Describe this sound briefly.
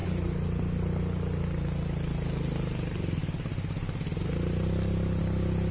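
Motorcycle engine running steadily while riding through shallow floodwater.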